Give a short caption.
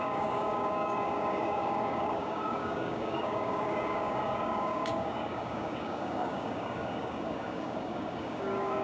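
A Metrolink train's Nathan K5LA five-chime air horn sounding a series of long chord blasts, heard from aboard the train over the steady running rumble of the cars.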